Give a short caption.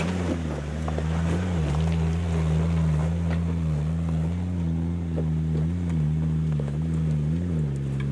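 Land Rover 4x4 engine running steadily at low revs, the pitch rising and falling slightly, over a hiss of noise.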